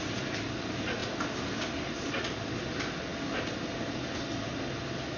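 Classroom room tone: a steady low hum with scattered faint ticks and light taps, like pens and paper being handled on a table.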